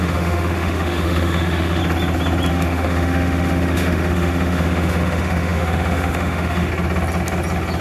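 Powertrac Euro 50 tractor's diesel engine running steadily as the tractor moves off slowly with a rotavator hitched behind. A brief run of high chirps comes about one and a half seconds in.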